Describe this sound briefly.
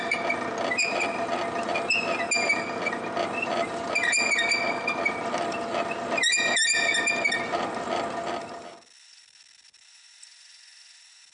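Metal lathe drilling out the bore of a cast part with a tailstock-held fluted cutter: a loud, steady pitched ringing with repeated sharp squeals as the cutter bites and throws chips.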